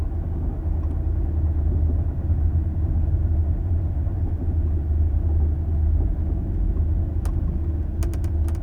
Friedland, Germany - Night train Hamburg Munich (in couchette)
In couchette, noise from moving furniture
Capturé de la couchette du train de nuit
Bad Hofgastein, Austria, 10 February 2018